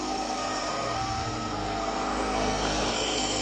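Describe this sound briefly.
Portable air compressor running with a steady mechanical buzz.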